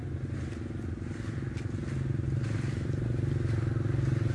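A motorcycle engine running steadily and growing louder as it draws near, loudest near the end.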